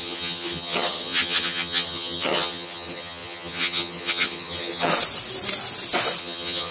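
Scattered sharp metallic clicks and clinks as engine parts are handled on a bare aluminium engine crankcase, the loudest about two and a half seconds in, over a steady high-pitched hiss.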